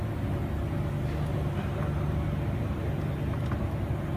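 Steady low background rumble with a few faint light clicks.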